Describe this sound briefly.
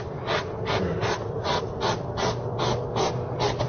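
European hedgehog snuffling as it forages nose-down in grass.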